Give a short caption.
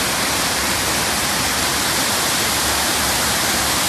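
Creek waterfall rushing steadily over a rock ledge, an even, continuous hiss of falling water.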